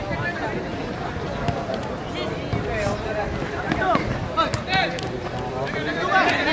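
Overlapping voices of several people calling out and chattering, none of them one clear speaker.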